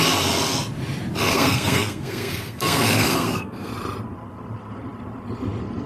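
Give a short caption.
A man snoring heavily in his sleep.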